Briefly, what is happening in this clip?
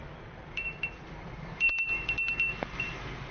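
A hand-held terracotta clay bell being shaken, its clapper striking quickly and repeatedly to give a bright, single-pitched ringing. A few short strikes come first.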